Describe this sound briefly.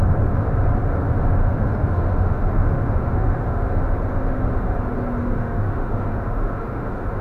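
Intercity coach running along a highway, heard from the driver's seat. A steady low engine drone and road rumble, with the engine note shifting a little as the speed changes.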